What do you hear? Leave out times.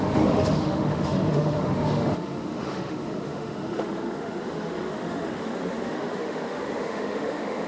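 Bakery machinery running: a conveyor bread oven gives a steady mechanical noise.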